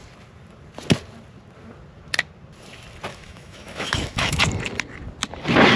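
A few sharp clacks as a hatchet is tossed and caught. Then a hard plastic tool case scrapes as it is slid out over a wooden drawer floor, ending in a loud thump.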